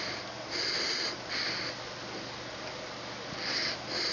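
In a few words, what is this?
sniffing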